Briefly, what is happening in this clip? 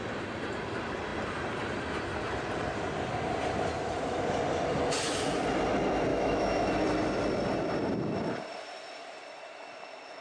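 Freight train of tank cars rolling past at close range.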